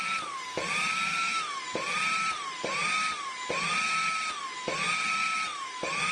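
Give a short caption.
A small handheld vacuum-blower motor switches on.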